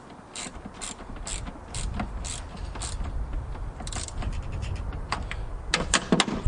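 Hand ratchet clicking in short bursts about twice a second as a bolt is wound into a riv nut whose threads are tight from being over-squeezed, with a few sharper knocks near the end.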